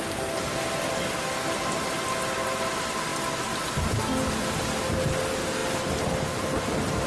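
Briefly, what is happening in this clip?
Steady heavy rain with rolling thunder.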